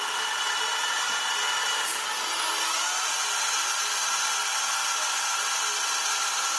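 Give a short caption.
Small metal lathe running at a steady speed.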